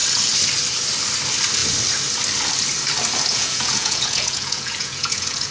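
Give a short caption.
Hands working raw chicken gizzards in a stainless steel bowl in a steel sink, with scattered clicks and a few sharp knocks of metal on metal.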